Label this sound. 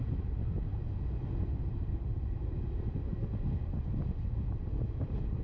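train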